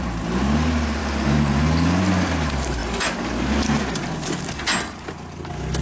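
GAZ-69 off-roader's engine revving up and down under load as it drives through a brushy gully, with dry branches cracking and snapping against the vehicle, sharpest about three and five seconds in.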